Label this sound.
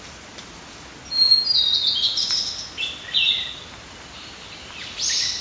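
songbird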